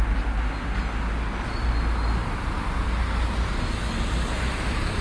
refrath, in der auen, strassenschwellen, verkehr
morgendlicher strassenverkehr an ampel über 2 strassenschwellen
soundmap nrw - social ambiences - sound in public spaces - in & outdoor nearfield recordings